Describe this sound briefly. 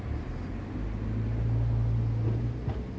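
Steady low rumble of vehicle engines out of sight.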